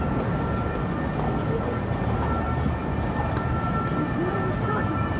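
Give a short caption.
City street ambience: many voices talking in the background over passing traffic.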